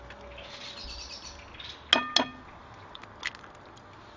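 A glass mixing bowl struck twice in quick succession, about two seconds in, ringing briefly after each knock, as an egg is knocked against its rim to crack it; a lighter click follows about a second later. A bird chirps in the background during the first couple of seconds.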